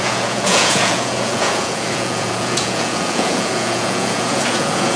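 Steady mechanical hum of commercial kitchen refrigeration equipment, with one sharp clatter less than a second in and a few faint knocks after it.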